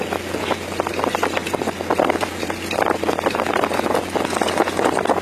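Squid-jigging boat's deck machinery: a steady low engine drone with irregular clicking, clattering and splashing from the jigging reels and their lines.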